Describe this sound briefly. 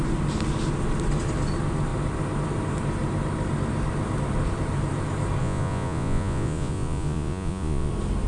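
Mercedes-Benz O530 G Citaro articulated bus heard from inside while under way: its turbocharged inline six-cylinder OM457hLA diesel and Voith DIWA automatic gearbox running.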